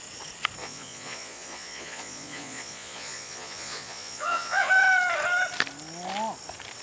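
A rooster crowing once midway through, a drawn-out call of about a second and a half that ends on a short rise. Insects chirp steadily behind it.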